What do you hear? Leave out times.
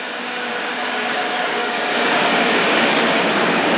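Freight train of tank wagons rolling past close by.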